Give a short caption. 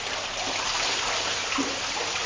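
Garden water wall: water falling in many thin streams down a stacked-stone face and splashing steadily into a small pond.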